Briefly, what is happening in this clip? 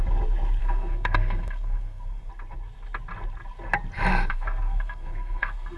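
Water rushing and splashing along the hull of a Mirror sailing dinghy moving fast under sail, with a steady low rumble of wind on the microphone and many small crackling splashes.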